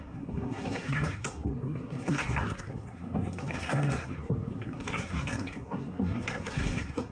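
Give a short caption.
Panasonic top-loading washing machine agitating a load in water, the pulsator driving the wash water and clothes round in rhythmic sloshing surges.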